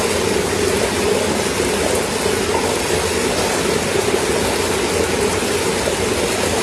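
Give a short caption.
Continuous splashing and churning of water as a dense crowd of koi thrash at the pond surface in a feeding frenzy.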